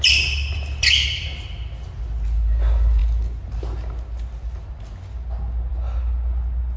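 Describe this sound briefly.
Badminton doubles rally on an indoor court, with racket strikes on the shuttlecock, shoe squeaks on the floor and footfalls echoing in a large hall.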